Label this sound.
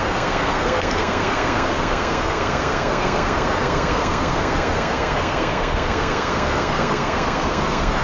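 river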